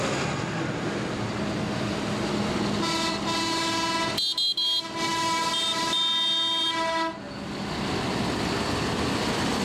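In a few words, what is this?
tractor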